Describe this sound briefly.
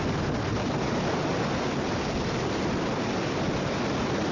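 Steady, loud rush of airflow buffeting a body-worn camera's microphone during a speedflying glide.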